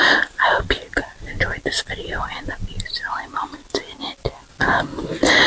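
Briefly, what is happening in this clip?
Soft, faint whispering in short phrases with pauses between them.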